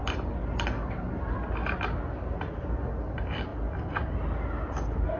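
Scattered light clicks and taps of hardware being fitted and tightened by hand on a small children's chair, about half a dozen sharp clicks over a steady low rumble.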